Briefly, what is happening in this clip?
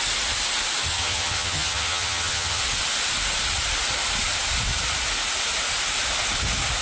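Waimoku Falls, a tall waterfall, pouring down a rock face into a shallow pool. It makes a steady rushing hiss, with irregular low rumbles underneath.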